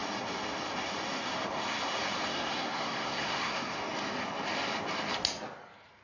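Handheld butane torch lighter's jet flame hissing steadily as it heats a freshly wound 0.30 mm Kanthal coil until the wire glows, annealing it. A sharp click comes near the end, after which the hiss fades out.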